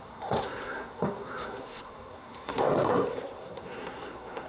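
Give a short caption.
Metal clinks and knocks as a through axle is pushed through an e-bike's front wheel hub and fork: two sharp knocks.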